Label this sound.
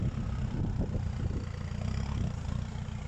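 diesel engine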